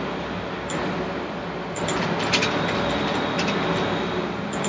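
Computer mouse clicking: a few single clicks, with a quick run of clicks about one and a half to three seconds in, over a faint steady hiss.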